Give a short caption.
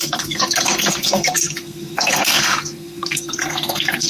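Blended fruit juice trickling and dripping through a fine metal mesh sieve into a plastic bowl, with a metal spoon scraping and pressing the pulp against the mesh in many small clicks and scrapes. A faint steady hum sits underneath.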